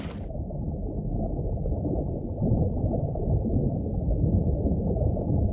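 A short hissing whoosh at the very start, then a muffled, steady low rumble of water with nothing in the upper pitches, like sound heard through a sealed diving-camera housing.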